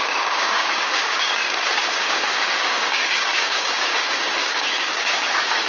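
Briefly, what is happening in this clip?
Freight train cars rolling steadily past, their wheels clicking and clacking over the rail joints and the diamond crossing.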